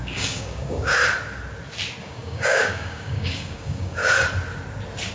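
A woman breathing hard from exertion during skater jumps: a sharp, forceful exhale about every one and a half seconds, with lighter breaths in between.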